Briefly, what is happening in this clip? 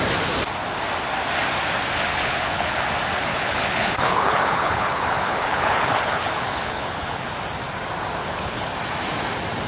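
Heavy shorebreak surf: big waves breaking and washing up the beach.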